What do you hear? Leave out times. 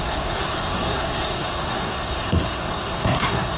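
Camping gear being unpacked: a few short, sharp clicks and knocks as a folding tripod and a steel thermos are taken out of a backpack and handled over birch logs.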